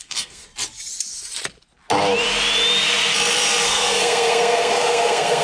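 A few faint knocks, then an electric abrasive chop saw switches on about two seconds in, its motor whining up to speed, and the abrasive disc grinds steadily through steel box section.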